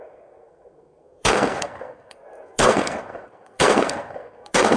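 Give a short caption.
A Glock 9 mm pistol firing seven shots at a steady pace.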